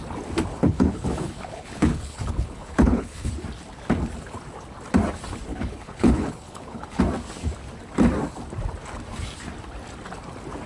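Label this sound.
kayak paddle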